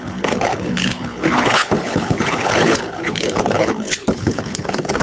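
Several metal-wheeled Beyblade spinning tops whirring and scraping across a plastic stadium floor, with repeated sharp clacks as they hit each other and the stadium wall.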